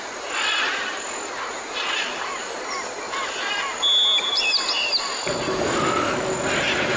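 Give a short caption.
Several birds calling over a rainforest background: short repeated calls and pitch glides.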